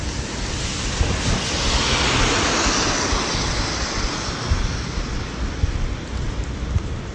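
A vehicle passing on the rain-wet road, its tyre hiss swelling to a peak a couple of seconds in and then fading. Underneath, steady rain and a low rumble of wind on the microphone.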